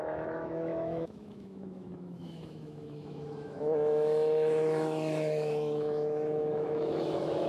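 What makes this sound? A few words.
motorcycle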